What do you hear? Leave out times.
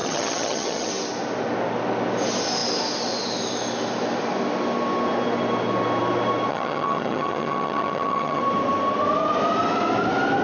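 A Rome Metro electric train pulling out of an underground station.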